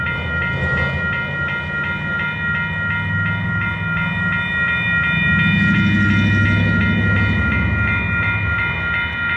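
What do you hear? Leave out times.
Freight train of autorack cars rolling past.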